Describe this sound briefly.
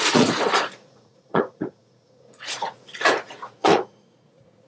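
Rummaging in an open wooden desk drawer: irregular rustling and shuffling with a few sharp knocks as objects are moved about.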